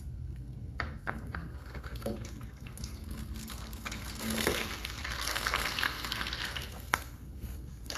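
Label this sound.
pouring liquid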